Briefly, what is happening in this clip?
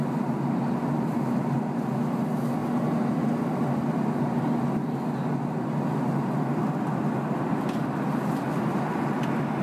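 Steady cabin drone of a Boeing 737-800 in flight, its CFM56-7B turbofan engines and the airflow heard from a window seat over the wing, with a low hum under an even rushing noise.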